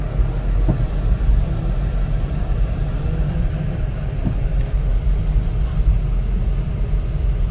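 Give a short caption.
Steady low rumble of a car's engine and tyres, heard from inside the cabin as it drives slowly over snow.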